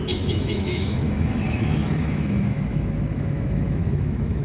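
Honda EP1000 portable generator's small four-stroke engine running steadily at an even pitch, with a few light clicks about half a second in.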